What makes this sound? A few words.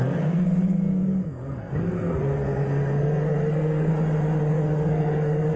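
drone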